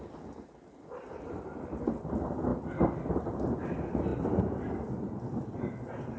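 Thunder rolling after a lightning flash: a long low rumble with crackle that builds about half a second in and is loudest through the middle, over steady rain.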